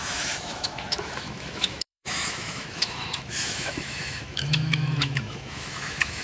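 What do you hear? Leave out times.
People eating grilled fish by hand: rapid smacking and chewing clicks throughout, with a few short 'mmm' hums of enjoyment.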